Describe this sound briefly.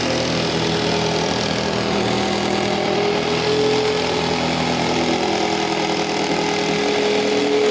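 A motor running with a steady hum of several tones.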